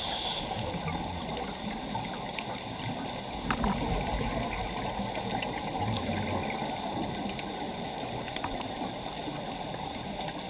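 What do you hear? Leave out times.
Underwater reef ambience heard through an underwater camera.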